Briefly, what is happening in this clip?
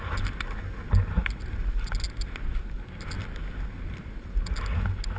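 Skis hissing through deep powder snow, with wind rumbling on a helmet-mounted camera's microphone.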